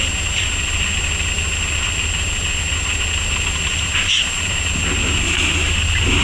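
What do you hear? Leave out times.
Male ten-lined June beetle giving a few short, raspy hisses, the defensive sound it makes when it feels threatened.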